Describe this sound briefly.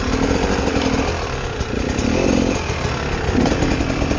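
Enduro dirt bike engine heard from on board, revving up and down as the bike is ridden over a rocky track, with clattering knocks from the bike over the stones.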